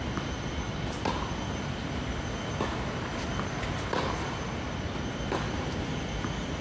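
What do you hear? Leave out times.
Tennis rally on a hard court.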